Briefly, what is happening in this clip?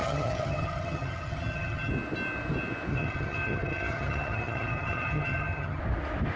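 Double-stack intermodal freight cars rolling past at speed, their wheels clattering over the rails, with a short squeal falling in pitch just before the last car clears.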